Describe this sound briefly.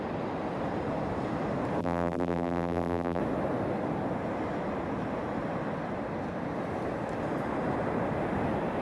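Steady rush of North Sea surf washing up a flat sandy beach.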